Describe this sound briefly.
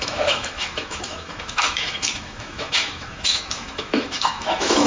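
Close-miked eating sounds: chewing and small wet mouth clicks.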